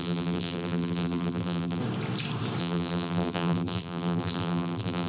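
Crisp skin of a deep-fried pork leg (crispy pata) crackling and crunching irregularly as it is torn apart by hand, over a steady background noise.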